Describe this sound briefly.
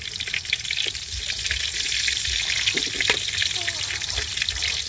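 Fish frying in hot oil in a wok.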